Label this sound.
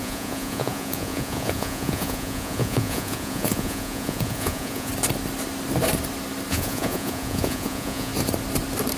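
wire handling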